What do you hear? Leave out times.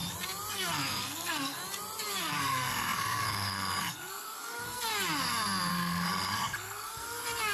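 Maktec electric hand planer cutting across the top of a block of wood and cured epoxy resin. Its motor whine sags and rises again over and over as the blades bite and pass.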